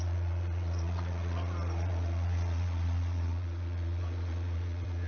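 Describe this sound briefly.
Heavy diesel equipment engine running steadily, a deep, unbroken drone.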